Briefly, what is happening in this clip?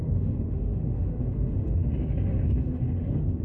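Car cabin noise while driving: a steady low rumble of engine and tyres on the road.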